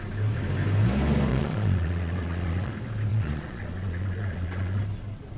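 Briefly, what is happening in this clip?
Vehicle engine running steadily at idle.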